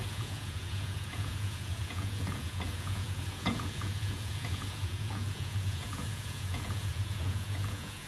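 Chopped onions sizzling in butter and spices in a frying pan, stirred with a wooden spatula, with small scrapes and taps of the spatula on the pan and one sharper tap about three and a half seconds in.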